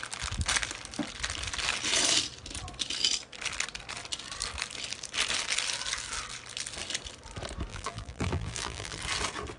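Plastic bag of small plastic building bricks crinkling as it is opened, with the loose pieces clicking and clattering out onto a wooden floor.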